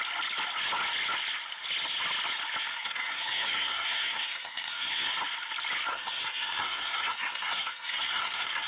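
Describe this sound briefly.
Loud, steady rushing of wind and choppy sea water against a sea kayak's deck, heard through a camera mounted on the deck.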